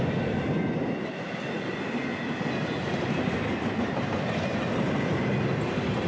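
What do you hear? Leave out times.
Double-stack intermodal container cars rolling past, steel wheels clicking over the rail joints with a thin squeal.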